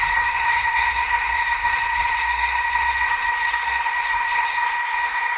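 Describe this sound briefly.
Pro Boat Voracity RC speedboat's motor whining at speed over the hiss of rushing water and spray, with throttle changes.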